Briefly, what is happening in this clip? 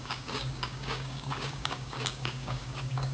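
Two people chewing mouthfuls of sushi rolls.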